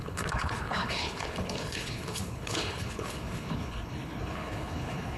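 A few sharp clicks and knocks as the bottom lock of a sliding glass door is released by hand and the door is worked open.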